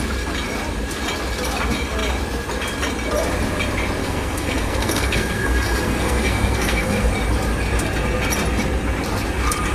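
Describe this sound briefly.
Mobile wine bottling line running: a steady machine hum with a few steady high tones over it, and quick clicks and clinks of glass bottles moving along the conveyor through the filler and capper.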